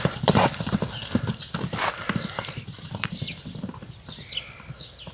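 Hoofbeats of two horses running over dry, grassy ground, a rapid patter of thuds that fades as they move off. A few short chirps come in near the end.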